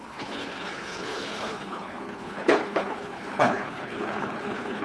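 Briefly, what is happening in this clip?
A couple of sharp knocks of toys being handled.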